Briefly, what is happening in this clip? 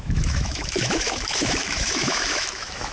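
Water splashing and sloshing against the shoreline rocks as a striped bass is let go and thrashes off, with wind buffeting the microphone.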